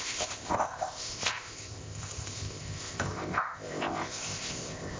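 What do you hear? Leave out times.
Chef's knife cutting raw potatoes on a wooden cutting board.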